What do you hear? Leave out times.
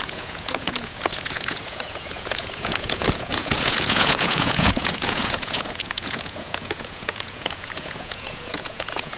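Rain pattering, with many sharp single drops ticking and a few louder hissing stretches.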